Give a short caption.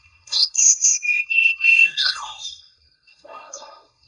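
Brown-chested jungle flycatcher calling: scattered short, high chirps.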